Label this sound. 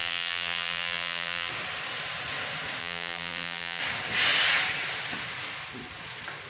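frying food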